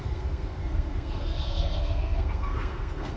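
A brief voice saying "No." right at the start, then a steady low rumble of outdoor background noise on a phone recording, with faint hiss above it.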